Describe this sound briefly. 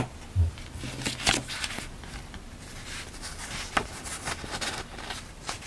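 Sheets of vintage-style coffee-tinted background paper rustling and crinkling as they are handled, fanned and shuffled in the hands, with an occasional sharp click.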